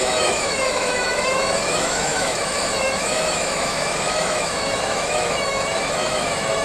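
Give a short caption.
Truck-mounted winch motor whining as it pulls a Smart car up loading ramps.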